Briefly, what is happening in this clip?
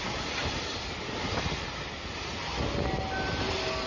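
Container wagons of a freight train passing close at speed, a steady rumble of wheels clattering over the rails, with a few brief faint squeals.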